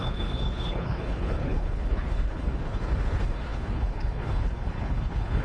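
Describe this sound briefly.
Strong sea wind buffeting the microphone in a steady low rumble, with traffic passing on the bridge road.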